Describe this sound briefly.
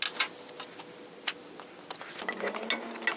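Irregular sharp metallic clinks and knocks of brake parts, bolts and hand tools being picked up and set down on a steel workbench, a dozen or so.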